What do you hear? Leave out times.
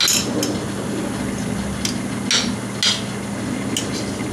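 Steel knife and fork cutting raw meat on a granite countertop: irregular sharp clicks as the blade and tines strike the stone, a dozen or more.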